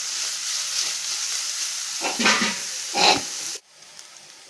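Chopped onion, green chillies and curry leaves sizzling in hot oil in a frying pan while being stirred, with two louder scrapes of the spatula against the pan a little past the middle. The sizzle cuts off abruptly near the end.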